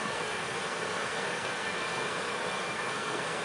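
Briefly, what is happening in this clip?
Heating burner running.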